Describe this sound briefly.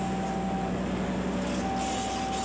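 New K3 Premium economy-class passenger coaches rolling past at a level crossing, with steady wheel-and-rail noise.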